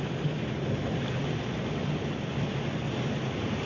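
Car driving along a highway, heard from inside the cabin: steady engine, tyre and wind noise that begins suddenly just after the start.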